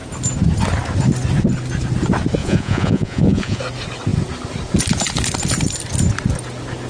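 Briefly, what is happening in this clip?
A Dalmatian moving about close to the microphone on sand: irregular soft thumps and breathing.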